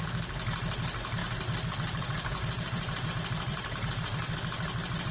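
Motorcycle engine idling steadily with a rapid, even low pulse.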